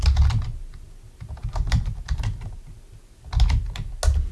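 Typing on a computer keyboard: quick runs of keystrokes at the start and again near the end, with a sparser, quieter lull in the middle.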